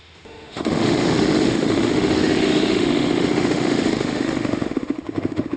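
Four-stroke nitro (glow) model-airplane engine starting and running loudly and steadily from about a second in, then slowing near the end into separate, evenly spaced firing beats. It has started backwards, turning the propeller the wrong way.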